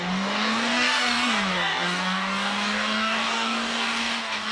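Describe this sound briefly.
Nissan Pulsar GTI-R's turbocharged SR20DET four-cylinder accelerating at full throttle.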